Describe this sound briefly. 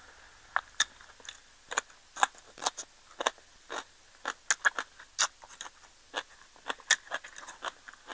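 A person eating rice with chopsticks: quiet chewing and many small, irregular clicks of wooden chopsticks against a ceramic bowl.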